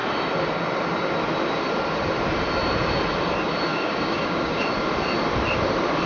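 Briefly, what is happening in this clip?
Jet engines of a Japan Airlines Boeing 767 as it lands and rolls out on the runway.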